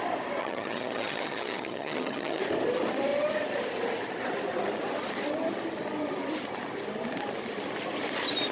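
Go-karts running on the track, their motors' pitch rising and falling as they speed up, slow down and pass. There is a sharp knock a little over one and a half seconds in.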